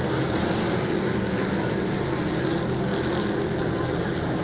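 A field of dirt-track race cars lapping together, their engines making a loud, steady drone.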